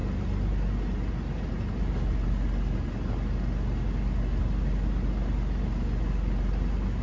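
Car driving on the road, heard from inside the cabin: a steady low rumble of engine and road noise.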